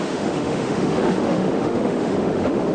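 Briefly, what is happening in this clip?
Waves breaking and surf rushing over a rocky shore, with strong wind buffeting the microphone, heard as a steady, dense rush of noise.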